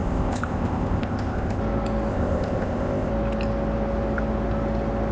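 Soft wet mouth sounds of a person chewing a spoonful of creamy eclair cake, with a few small scattered clicks, over a steady low hum.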